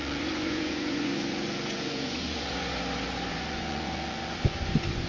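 A large vehicle's engine running past, its pitch sinking slowly as it fades out about four and a half seconds in. A few low thumps follow near the end.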